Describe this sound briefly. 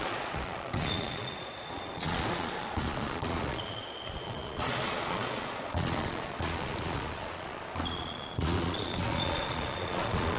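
Basketballs bouncing on a hardwood gym floor.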